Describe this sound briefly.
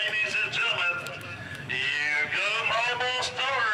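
Indistinct men's voices throughout, talking and calling out in long drawn-out shouts, over a faint low steady rumble.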